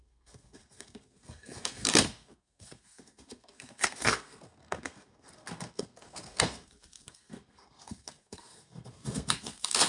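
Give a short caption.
A cardboard shipping box being opened by hand: flaps pulled and torn, cardboard scraping and rustling, with irregular sharp knocks and thuds throughout, a few of them much louder.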